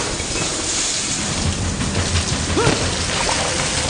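Water spraying and pouring down from burst pipes, a steady rushing hiss like a heavy downpour.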